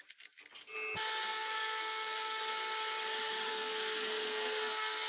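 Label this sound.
scroll saw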